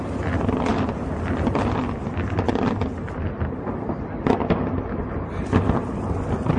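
Explosive demolition of a high-rise building: a rapid, irregular string of sharp bangs and cracks from the charges over a dense, continuous rumble of the collapse, starting abruptly.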